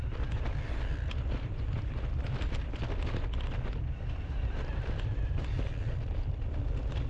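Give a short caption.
Wind buffeting an action camera's microphone on a moving mountain bike, a heavy low rumble, with many short clatters and knocks from the bike running over a rough trail.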